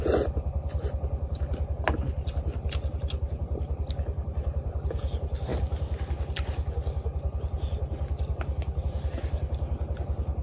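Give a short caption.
A small engine runs steadily, a low pulsing drone, with a few short slurps of noodles on top.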